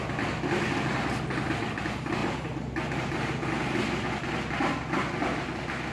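Cross-river ferry's engine running steadily at the pier as the boat fills and gets ready to leave: a steady low hum with a rougher rushing noise over it that swells and dips.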